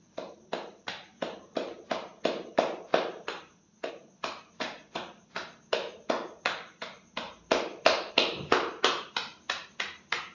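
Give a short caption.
A ball of paratha dough slapped back and forth between the palms to flatten it by hand.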